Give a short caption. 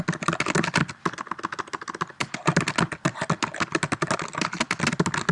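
Fast typing on a computer keyboard.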